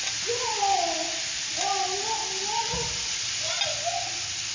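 Vegetables sizzling in a hot cast iron grill pan, a steady hiss with a few sharp clicks. A high voice rises and falls in the background for a couple of seconds.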